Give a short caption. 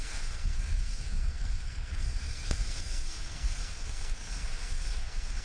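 World Class All Star firework fountain burning and spraying sparks.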